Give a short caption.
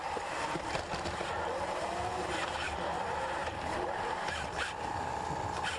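A competition robot's electric drive motors and gearboxes whining as it drives, the pitch repeatedly rising and falling with its speed, over steady arena crowd noise.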